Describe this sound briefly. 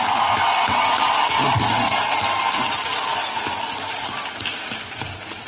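Scattered audience applause that thins out to a few single claps and dies away.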